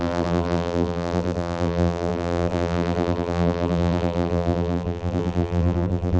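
Wind buffeting the microphone over the steady rush of heavy surf breaking on a sandy shore.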